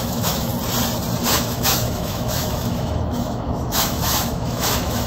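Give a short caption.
Gloved fingers rubbing and scraping sand into a wet painted canvas: a series of short, scratchy swishes at irregular intervals.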